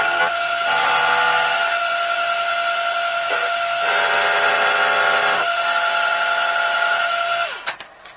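Milling machine with a face mill running and cutting a metal block, giving a steady whine over a hiss, with a louder, rougher stretch of cutting about four to five and a half seconds in. Near the end the spindle is switched off and the whine drops away.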